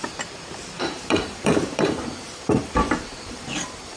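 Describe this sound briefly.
Wrenches and loose metal parts clinking and clanking against a small diesel engine's casing as it is taken apart by hand, in irregular clusters of knocks and rattles with short gaps between.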